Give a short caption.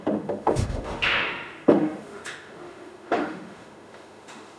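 Pool balls clacking during a shot on a pool table: the cue strikes the cue ball and balls click against each other and the cushions in a quick run of sharp clicks.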